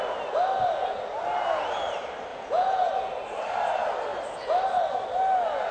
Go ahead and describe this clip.
New York Islanders Score Goal, December 2011
Ambiance as the New York Islanders scored a goal at Nassau Coliseum sometime in December 2011. Recorded with a Zoom H4N.
field-recording, goal, hockey, horn, sports